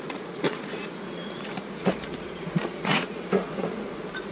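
Honey bees buzzing steadily around an opened wooden hive, with about six sharp wooden knocks and clunks as hive boxes and frames are handled.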